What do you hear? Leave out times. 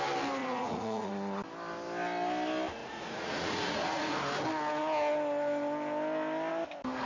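Hill-climb race cars accelerating hard one after another, engines revving high and dropping back between gear changes, with abrupt cuts from one car's run to the next.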